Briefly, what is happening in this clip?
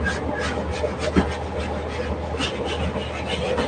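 Sponge rubbing and dabbing acrylic paint onto a stretched canvas.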